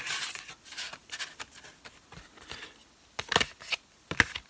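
Cardboard CD case being handled and folded open: soft rustling and scraping, then a few sharp clicks and taps in the last couple of seconds.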